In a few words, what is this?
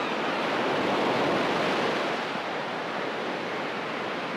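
ship horn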